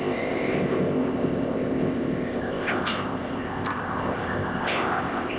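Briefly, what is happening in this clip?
Steady rumbling background noise of a large terminal hall.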